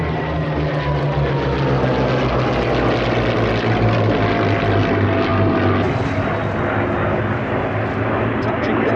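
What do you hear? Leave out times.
Piston aircraft engines droning: a Boeing B-17 Flying Fortress's four radial engines together with P-51 Mustangs' engines.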